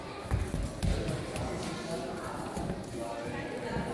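Background chatter of several people talking in a large room, with a few dull thumps about half a second to half a second in.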